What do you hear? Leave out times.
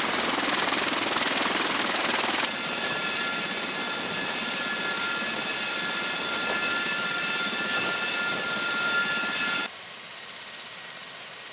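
MV-22 Osprey tiltrotors running on a flight deck: the loud, steady rush of the turboshaft engines and proprotors.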